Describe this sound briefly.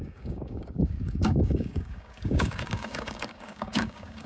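Live crawfish being emptied from a mesh trap into a plastic bucket.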